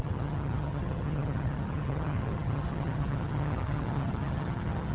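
Steady city street traffic noise, an even wash of passing road vehicles heavy in the low end.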